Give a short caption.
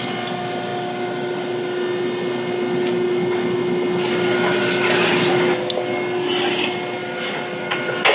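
Hydraulic pump and motor of a 1995 Niagara 350-ton press brake running with a steady hum.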